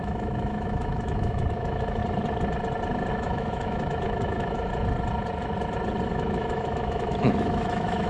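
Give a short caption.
A boat's engine running at a steady speed, with a low rumble beneath it.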